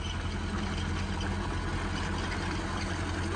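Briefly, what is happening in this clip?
Komatsu D20P bulldozer's diesel engine running steadily, a continuous low engine sound.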